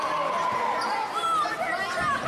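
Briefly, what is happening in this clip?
Basketball game sounds in an echoing gym: a ball bouncing on the hardwood floor and short knocks and squeaks from play, under overlapping voices of players and spectators calling out.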